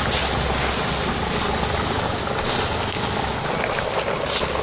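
Steady, high-pitched insect chirring, like crickets, over outdoor background hiss, with a few short scattered clicks.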